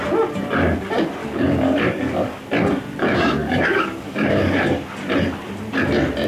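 Walrus calls: a run of short, rough calls following one after another at an uneven pace.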